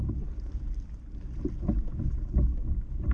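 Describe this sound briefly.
Wind buffeting the microphone over water lapping and slapping against a plastic fishing kayak's hull.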